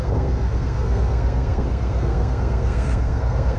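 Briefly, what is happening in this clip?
Heavy diesel engine running steadily: a loud, even, low drone.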